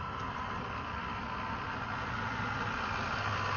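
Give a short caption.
Model diesel multiple unit running along the layout's track.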